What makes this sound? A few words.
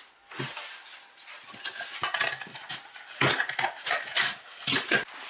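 rubbing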